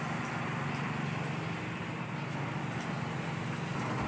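A small engine running steadily with a low, even hum, getting louder about four seconds in.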